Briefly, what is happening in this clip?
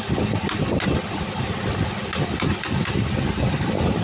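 Sharp metal-on-metal taps, coming irregularly and often in quick clusters, as a drift is tapped around the rim of a Cummins KTA50 front oil seal to seat it in the front cover. A steady low rumble runs underneath.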